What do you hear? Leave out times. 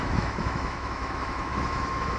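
Model freight train of hopper wagons rolling along the layout's track: a steady rumble and clatter of small wheels on rails.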